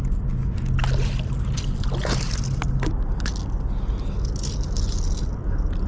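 A hooked smallmouth bass splashing and sloshing at the water's surface as it is reeled in and lifted out, with a few sharp clicks, over a steady low hum.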